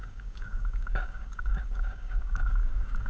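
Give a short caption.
Mountain bike descending a rocky dirt singletrack: a constant low rumble of wind on the microphone, with frequent rattles and knocks as the bike runs over rocks and ruts.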